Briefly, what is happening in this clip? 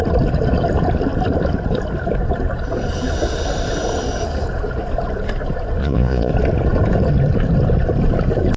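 Scuba diver breathing underwater through a regulator.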